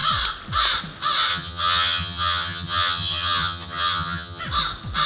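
A family of crows cawing in alarm, a steady run of harsh caws about two a second. They are alerting to a coywolf, a coyote-wolf hybrid.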